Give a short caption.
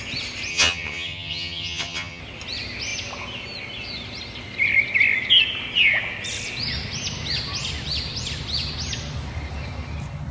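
Birds chirping in repeated quick bursts in the background, with a few sharp clicks against the pan.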